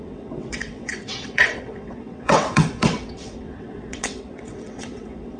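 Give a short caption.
Egg being cracked.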